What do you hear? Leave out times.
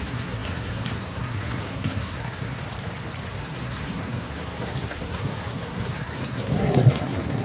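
Steady rain splashing on a wet paved surface.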